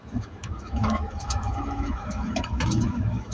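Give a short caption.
Low rumble of a vehicle on the road, heard from inside its cabin, with irregular clicks and ticks scattered through it.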